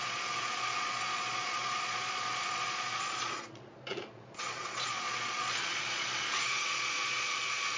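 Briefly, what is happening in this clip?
DeWalt 18V cordless drill running steadily with a tiny 1/16-inch bit, drilling a hole through a small metal pawl pin.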